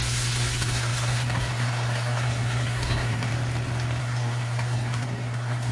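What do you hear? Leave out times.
Food frying in hot oil in a pan, sizzling steadily.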